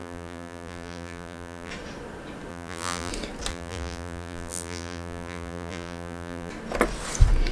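Small metal watchmaking tools clicking and scraping as they are handled and set down on the workbench, with a louder knock near the end.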